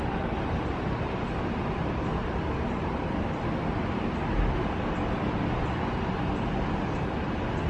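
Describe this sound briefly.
Steady hum of distant road traffic, constant throughout, with no single event standing out.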